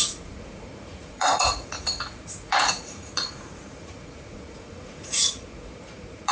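A handful of short, separate clinks and crackles, about five in all, as mustard seeds are spooned into hot coconut oil in a saucepan and start to pop.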